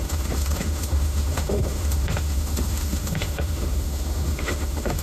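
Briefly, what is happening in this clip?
Table knife scraping and tapping as it spreads a white spread across slices of bread.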